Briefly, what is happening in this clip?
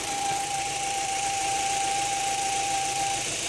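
Rover 25's 1.6 K-series four-cylinder petrol engine idling steadily.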